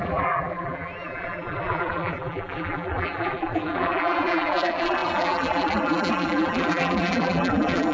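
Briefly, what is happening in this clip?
Military jet flying past overhead.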